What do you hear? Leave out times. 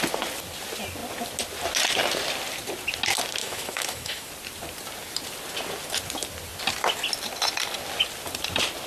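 Scattered clinks and knocks of pottery shards and clods of mud being picked over and handled by hand in a pile of rubble.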